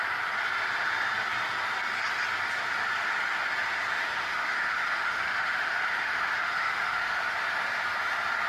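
Model freight train rolling past on its track: a steady rushing wheel-and-track noise, with two brief clusters of quick clicks.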